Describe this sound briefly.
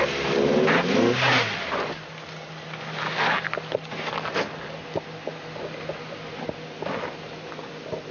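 Off-road vehicle engine idling.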